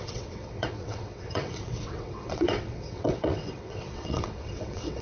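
Slices of raw mango tipped from a glass bowl into a stainless steel grinder jar: a handful of light, separate knocks and clinks as pieces drop in and the bowl touches the jar.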